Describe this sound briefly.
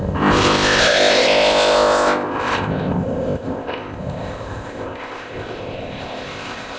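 Ford Mustang Shelby GT500's supercharged V8 idling.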